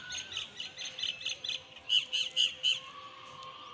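A bird calling: a quick series of short, high notes, about three or four a second, getting louder about halfway through and stopping about a second before the end.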